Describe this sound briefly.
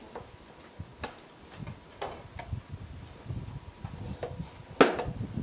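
A large knife chopping and splitting thin wooden sticks against a wooden plank, as in hand-making wooden skewers. The strikes are sharp and short and come at irregular intervals, a few of them much louder than the rest.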